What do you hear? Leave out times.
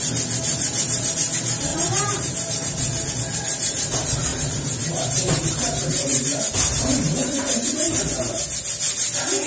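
Pressure cooker on a low gas flame, building pressure toward its whistle, with a faint steady hiss.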